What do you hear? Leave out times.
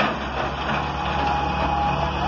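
Hitachi EX200 hydraulic excavator's diesel engine running steadily while the machine breaks down brick and concrete walls, with scattered knocks and crashes of falling rubble and a thin whine that comes and goes.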